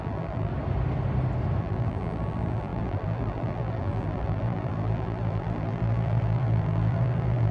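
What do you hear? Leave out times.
Big truck's diesel engine and road noise heard from inside the cab while driving at steady speed.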